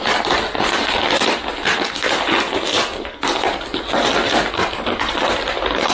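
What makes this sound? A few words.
paper bag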